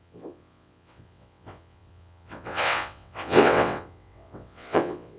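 Metal hand tools handled on a wooden workbench: a few light clicks, then two longer metallic scrapes a little under a second each, another shorter scrape, and several dull knocks near the end as a steel square is set against a strip of wood.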